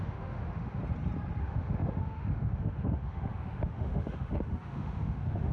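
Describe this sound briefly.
Street traffic in slow, congested flow heard from within it.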